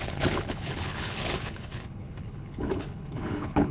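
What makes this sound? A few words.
tissue paper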